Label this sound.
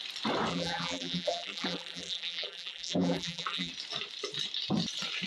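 frying pan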